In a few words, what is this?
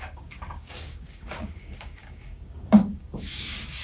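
hand wiping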